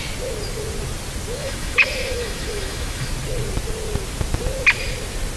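A woodpecker calling close by: three short, sharp calls, about two to three seconds apart. Beneath them, a low, rising-and-falling call repeats over and over.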